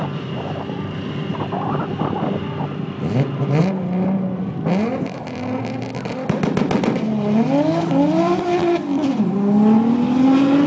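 Toyota Supra's 2JZ turbocharged inline-six drag car revving at the start line, with a run of sharp crackling pops from the exhaust about halfway through. It then launches and pulls hard, the engine pitch climbing and dropping back twice as it shifts up through the gears.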